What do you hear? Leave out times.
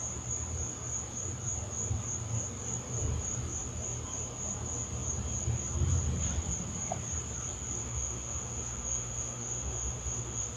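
Crickets trilling steadily in one high, unbroken pulsing tone.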